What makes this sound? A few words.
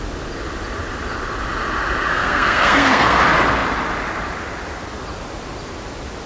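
ambience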